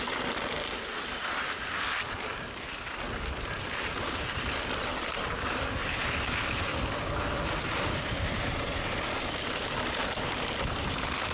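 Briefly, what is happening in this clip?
Wind rushing over the microphone of a camera mounted on a full-suspension mountain bike descending a dirt trail, with tyre rumble on the dirt and the occasional knock and rattle of the bike over bumps.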